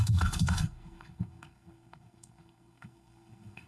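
Computer keyboard typing: a quick run of keystrokes in the first second, then a few faint, scattered key clicks.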